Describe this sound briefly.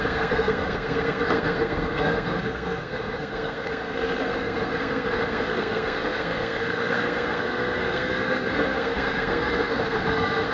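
Kawasaki ER-6n's parallel-twin engine running at steady riding revs, its pitch rising and falling gently with the throttle through the bends.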